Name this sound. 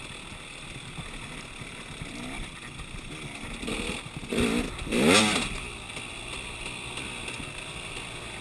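dirt bike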